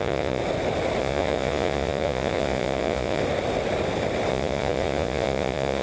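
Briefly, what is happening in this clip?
Apollo Jet Star microlight trike in cruising flight: the engine and propeller drone steadily without change, mixed with wind noise on the outside-mounted camera.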